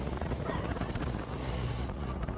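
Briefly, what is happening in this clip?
TVS Apache RTR 4V motorcycle's single-cylinder engine accelerating hard under throttle.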